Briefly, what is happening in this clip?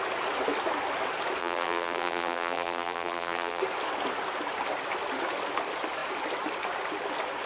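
Waiau River, a forest stream, flowing with a steady babble of running water.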